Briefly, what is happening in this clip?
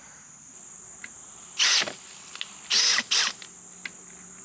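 Cordless drill run in about five short trigger bursts, each whining up and back down, worked against a metal mounting bracket. A steady high insect buzz runs underneath.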